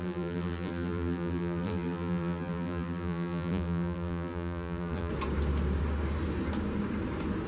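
Acrylic paint dripping off the edge of a tilted canvas onto a plastic sheet: faint, scattered soft ticks at irregular intervals over a steady low hum.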